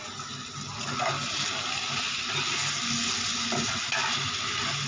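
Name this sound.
frying pan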